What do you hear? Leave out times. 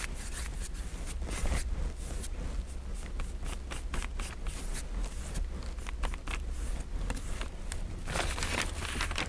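Paintbrush bristles stroking paint onto a flat craft cutout: an irregular run of soft scratchy brush strokes, with occasional rustles of the kraft paper covering the table. A steady low hum runs underneath.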